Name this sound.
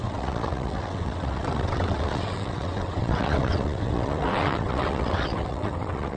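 motorcycle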